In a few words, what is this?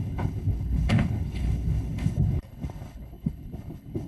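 knock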